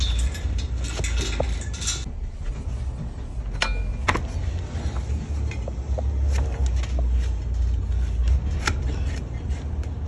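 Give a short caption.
A heavy cleaver-like blade shaving slices off a donkey's hoof against a metal-topped wooden stool, giving irregular crisp cutting clicks and scrapes. A steady low rumble runs underneath.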